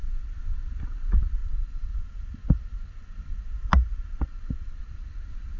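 Handheld camera handling noise: a steady low rumble with about six short knocks and bumps spread through, the loudest about three and a half seconds in.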